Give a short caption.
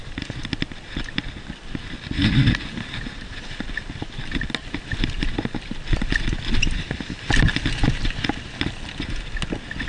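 Mountain bike rolling fast over a leaf-covered dirt trail: a steady rush of tyre noise with constant rattling and clicking from the bike, and sharp knocks as it hits bumps, four of them standing out.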